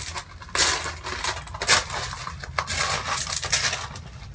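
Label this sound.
footsteps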